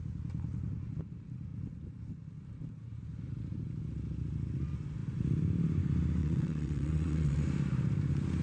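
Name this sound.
motorcycle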